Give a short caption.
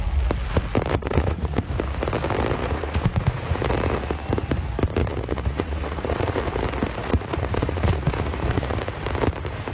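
Aerial fireworks display: a rapid, unbroken run of booming shell bursts mixed with dense crackling.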